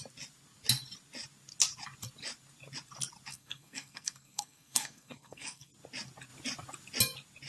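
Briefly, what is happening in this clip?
A person chewing mouthfuls of spicy instant noodles and crunchy vegetables, with many short, irregular wet clicks and crunches.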